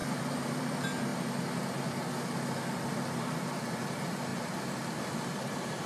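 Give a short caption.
Fire engines running steadily at the scene, a constant engine hum with an even drone that does not change.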